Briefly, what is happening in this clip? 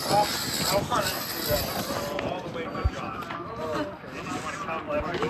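Electric drive motor of a 2.2 motor-on-axle RC rock crawler whining as it climbs granite boulders.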